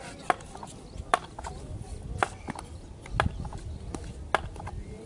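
Six sharp wooden taps, roughly one a second at uneven spacing: a cricket bat being tapped on the concrete pitch at the crease while the batsman waits for the delivery.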